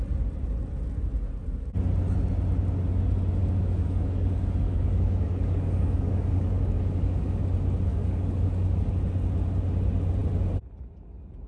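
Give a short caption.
Steady road and engine drone inside a car driving on snow-covered roads.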